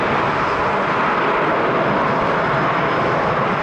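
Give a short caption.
Jet engines of an ANA Boeing 787 landing and rolling out on the runway.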